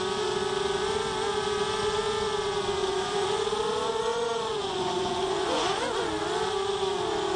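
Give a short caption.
ZMR 250 racing quadcopter's brushless motors (2300kv, 5x3 propellers) whining steadily as it flies, heard from its onboard camera, the pitch rising and falling with the throttle.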